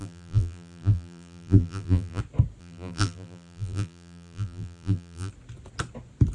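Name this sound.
paint stick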